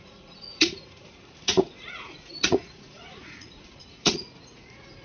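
A heavy knife chopping through a large catla fish into a wooden stump block: about five sharp chops roughly a second apart, one of them a quick double stroke.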